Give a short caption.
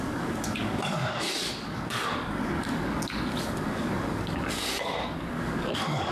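A person eating a persimmon and handling a drink: irregular clicks, knocks and mouth noises over a steady low hum.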